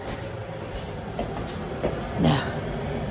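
Kettle heating up short of the boil, a steady rushing, rumbling noise: the water has not boiled yet.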